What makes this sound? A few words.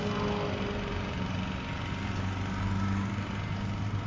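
engine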